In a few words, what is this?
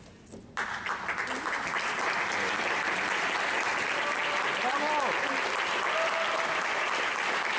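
audience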